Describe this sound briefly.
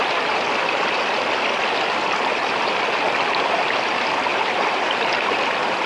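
Shallow stream flowing steadily over stones, a constant, even rush of running water.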